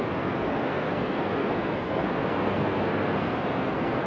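Steady, loud rushing static from a two-metre FM radio receiver, the hiss of an open channel carrying no voice between overs, which switches on abruptly.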